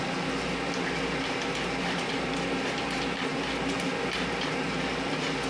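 Light metallic clicking of a socket ratchet, in short irregular runs, as a bolt on the rear main seal cap of a Chrysler 383 big-block is run down by hand. Under it is a steady low hum.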